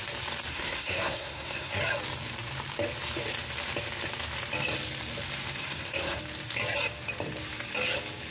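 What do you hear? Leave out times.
Metal spatula scraping and knocking against a wok, stirring and tossing vegetables over a steady sizzle.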